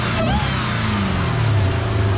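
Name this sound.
car engine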